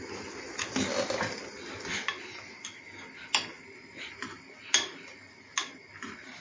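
A utensil clicking against a small pot while instant noodles are stirred: a few sharp, irregularly spaced taps, quiet overall.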